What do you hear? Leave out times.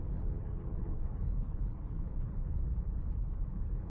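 Cabin sound of a Range Rover Evoque with a 2.0-litre four-cylinder petrol engine and 9-speed automatic.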